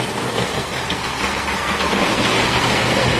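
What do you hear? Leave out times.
Märklin model trains running on the layout's track: a steady whirring of small electric motors with the rattle of wheels over the rails.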